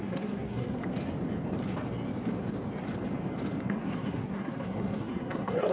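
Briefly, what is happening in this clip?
Steady rumbling noise of a moving vehicle, with faint voices now and then.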